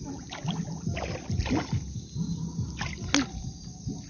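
Shallow seawater sloshing and trickling as someone wades through it, with small scattered splashes and one sharp click about three and a half seconds in.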